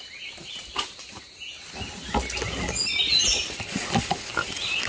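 Small birds chirping in the tree canopy, a few short calls from about three seconds in, over rustling and a few close knocks from handling the rifle.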